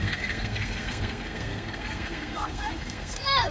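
People talking in the background over a steady low rumble, with one voice standing out near the end.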